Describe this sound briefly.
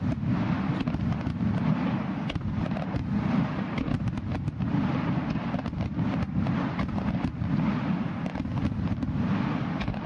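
Aerial fireworks shells bursting in quick succession, a near-continuous barrage of booms and crackles with no pause.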